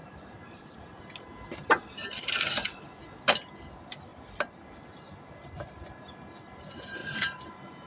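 PVC pipe and fittings being handled: a few sharp plastic knocks and clicks, with short scraping rubs about one and a half seconds in and again near the end.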